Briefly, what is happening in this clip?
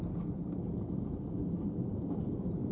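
Steady low rumble inside the cabin of an Airbus A320-214 with CFM56 engines rolling along the ground after landing: engine and rolling noise heard from a window seat.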